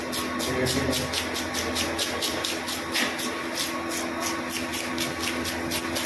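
A fish scaler rasping against the scales of a black pomfret on a plastic cutting board, in quick, even scraping strokes about five a second.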